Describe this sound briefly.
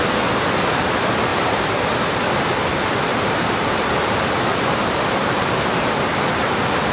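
Rain-swollen waterfall in full spate: a loud, steady rush of falling water.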